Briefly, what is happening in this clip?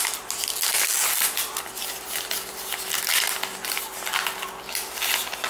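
Paper wrapper of a sealed trading-card pack being torn open and crinkled in the hands.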